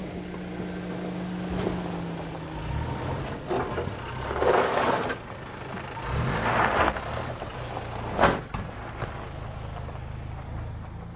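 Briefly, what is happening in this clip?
2024 Toyota Tacoma TRD Off-Road pickup's engine running at low speed, its pitch rising and falling as it revs over a dirt trail, with several bursts of tyres crunching over loose dirt and stones.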